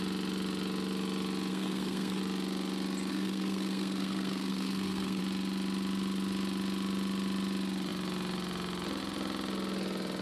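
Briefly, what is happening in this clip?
Stuart Models single-cylinder oscillating engine running fast on compressed air.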